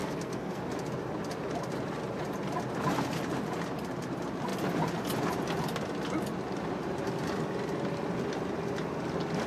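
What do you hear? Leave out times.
A vehicle driving on a gravel driveway, heard from inside the cab.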